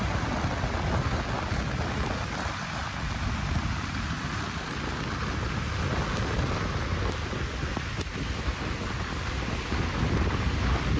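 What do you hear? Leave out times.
Steady rumbling road noise and hiss from a car driving on a wet, slushy, snow-covered street, mixed with wind.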